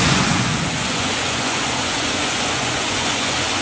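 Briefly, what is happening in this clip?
Heavy downpour: a steady hiss of rain.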